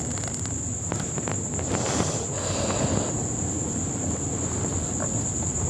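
Crickets chirring in one steady, unbroken high trill, with a single sharp click a little over half a second in.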